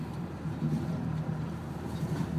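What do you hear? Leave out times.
Vehicle engine running at low revs, heard from inside the cabin as the vehicle crawls along a rough off-road track: a steady low hum, with a few faint clicks and knocks.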